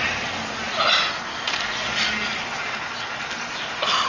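A man's short, breathy grunts and forceful exhales as he strains through barbell walking lunges, three in quick succession about a second in, over steady outdoor background noise.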